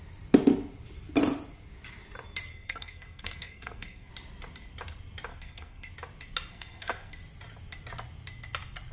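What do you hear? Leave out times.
A steel spoon stirring cumin seeds in hot water in a glass tumbler, clinking against the glass again and again.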